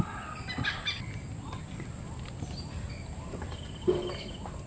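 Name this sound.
bird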